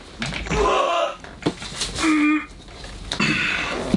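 Rustling and handling noises from a person moving about close by while fetching a boxed action figure, in two noisy spells with a short low tone between them.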